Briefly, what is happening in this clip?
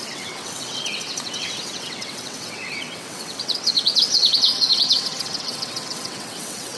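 Marsh birdsong.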